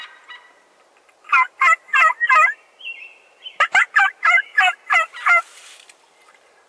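Merriam's wild turkey gobblers gobbling twice: a short string of loud, rattling notes about a second in, then a longer one about three and a half seconds in.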